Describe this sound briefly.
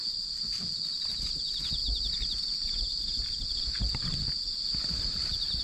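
Cats eating, with irregular soft crunches and clicks, over a steady chorus of crickets trilling in fast pulses.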